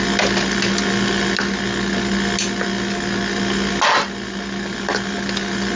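Side cutters snipping the thin wires on an alarm sensor's circuit board, a few sharp clicks, followed by a brief rustling scrape about four seconds in and more handling noise near the end as the board is handled. A steady low hum runs underneath.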